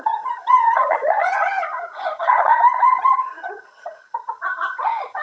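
High-pitched laughter in long, rising-and-falling peals, breaking into shorter bursts about two-thirds of the way through, as a player has just been hit in the face by the Pie Face game.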